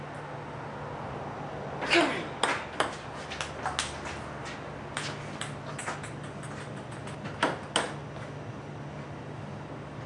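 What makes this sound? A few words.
ping pong ball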